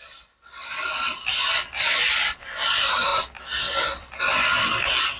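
1:43-scale RC drift car's tyres rasping across a fabric track mat as it slides through drifts, in a string of swelling scrapes about one a second.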